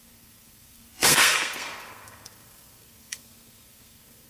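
A single .22 LR rifle shot from a customized semi-automatic Ruger 10/22 with a stainless bull barrel, about a second in, its echo dying away over about a second. A faint short click follows about two seconds later.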